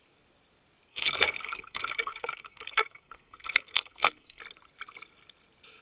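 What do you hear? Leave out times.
Choppy sea water sloshing and splashing against a camera bobbing at the waterline.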